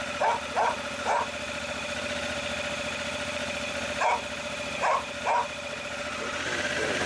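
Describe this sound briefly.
A dog barks in short, sharp barks, in irregular groups of two to five, over a Honda Africa Twin's parallel-twin engine running steadily at idle.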